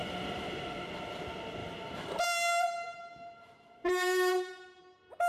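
NS SGMm sprinter train sounding its typhoon horn: three short, loud blasts, a high note about two and a half seconds in, a lower two-tone blast about a second and a half later, and another high note near the end. Before the horn, the steady noise of trains in the station.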